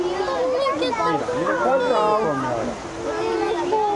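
Several people's voices, children among them, chattering and calling, overlapping.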